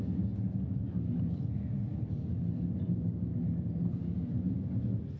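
Low, steady rumbling drone from a performance soundscape. It dips and drops slightly lower in pitch a little before the end.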